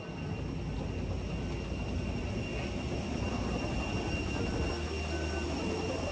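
Strong wind buffeting the microphone over a loud, steady machinery rumble with faint high whining tones.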